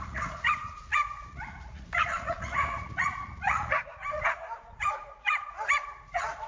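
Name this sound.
dog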